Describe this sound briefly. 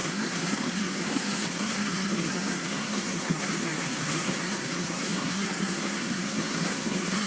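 Steady rushing water sound, an even hiss with no separate drops or splashes standing out.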